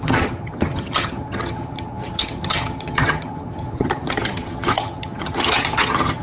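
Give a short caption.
Metal spoon scooping the seeds and stringy pulp out of a halved baked spaghetti squash: irregular soft scrapes, squelches and clicks against the squash shell and the baking sheet, with parchment paper crinkling underneath.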